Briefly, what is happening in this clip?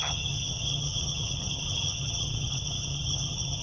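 Steady chorus of night insects: several high-pitched tones held unbroken and layered together over a low rumble.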